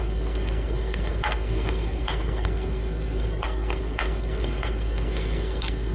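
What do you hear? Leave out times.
Sparse, irregular light clicks and taps of hand tools and small parts as the ignition coil on a Stihl 025 chainsaw is fitted and its mounting screws worked, over a faint steady hum.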